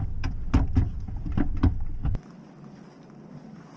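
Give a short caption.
Rumbling wind and handling noise on the microphone.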